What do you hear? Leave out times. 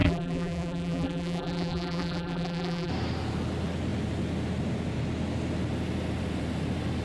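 Steady drone of a light aircraft's piston engine and propeller, heard inside the cockpit of a Scottish Aviation Bulldog trainer in level flight.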